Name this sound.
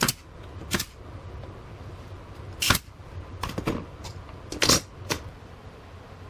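nail gun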